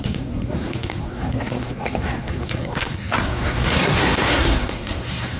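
Plastic wrap of a compressed bed-in-a-box mattress crackling in quick sharp clicks as it is opened, then a longer rustling noise about three and a half seconds in as the mattress starts to expand.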